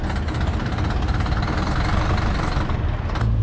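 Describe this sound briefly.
1957 Csepel D352 fire truck's four-cylinder diesel engine running, growing louder, with a brief rise in engine pitch.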